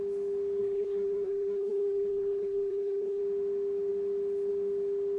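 Steady 400 Hz sine test tone from an audio signal generator, played through the Sonab R4000 amplifier during a channel-balance level check. It is one unwavering pitch at an even level.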